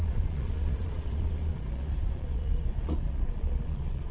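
Car engine and road noise heard from inside the cabin while driving in city traffic: a steady low rumble, with one brief click about three seconds in.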